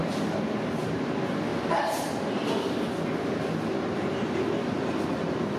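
Steady roar of a busy restaurant kitchen: gas cooking burners and ventilation running, with a few short clatters, the clearest about two seconds in.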